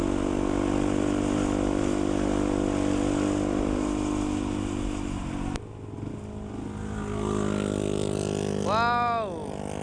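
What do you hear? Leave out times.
Yamaha WR155R's single-cylinder four-stroke engine running steadily on the move, with wind on the microphone.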